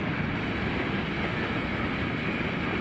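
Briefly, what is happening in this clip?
Freight train cars (covered hoppers and tank cars) rolling past, their steel wheels running steadily on the rails.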